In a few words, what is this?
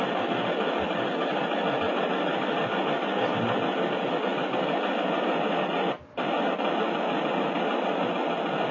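radio static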